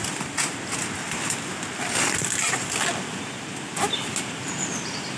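Clear plastic grafting film crackling and rustling in irregular bursts as it is pulled out and wrapped tightly around a graft joint, busiest about two and a half seconds in.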